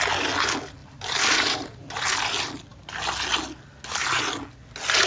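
Milk squirted by hand from a cow's teats into a metal pail already holding frothy milk: a hissing spray about once a second, six squirts in all.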